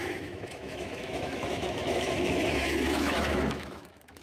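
A pedal drift trike's wheels rumbling and scraping across asphalt as it slides past, a steady noisy grind that drops away sharply near the end.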